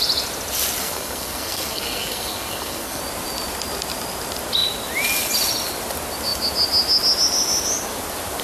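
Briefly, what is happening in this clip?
Small birds singing.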